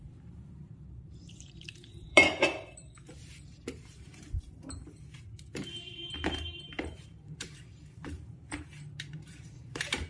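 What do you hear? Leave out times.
Hand kneading crumbly flour dough in a stainless steel plate: scattered soft knocks and scrapes of fingers against the metal.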